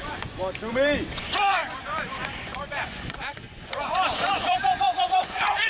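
Rugby players and sideline onlookers shouting calls across the field, several voices overlapping, with no clear words. The shouting gets busier and louder in the last couple of seconds as a maul drives. Wind rumbles on the microphone.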